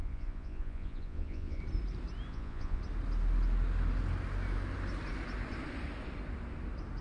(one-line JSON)
{"title": "Beynost, Place de la Gare, an old man walking slowly to his car", "date": "2009-03-18 15:27:00", "description": "An old man walking slowly, then going away with his car.\nPCM-D50, SP-TFB-2, binaural.", "latitude": "45.83", "longitude": "5.01", "altitude": "182", "timezone": "Europe/Paris"}